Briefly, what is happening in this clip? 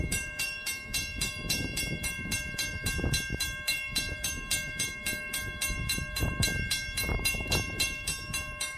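WCH mechanical crossing bell ringing with steady, evenly spaced strokes.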